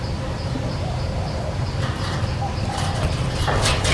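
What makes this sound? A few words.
insect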